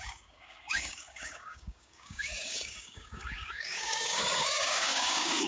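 Electric RC monster truck accelerating at full throttle, its motor whine rising, then a loud rush of churning water as it ploughs through a deep muddy puddle. The rush begins about four seconds in and stops abruptly just before the end.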